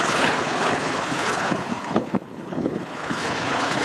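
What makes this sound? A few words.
vehicle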